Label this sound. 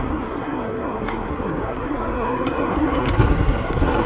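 wind and tyre noise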